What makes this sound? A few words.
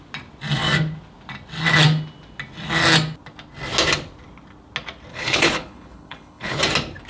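file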